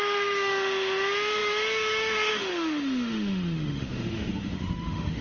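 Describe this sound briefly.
Honda CBR600F4 inline-four engine held at high revs.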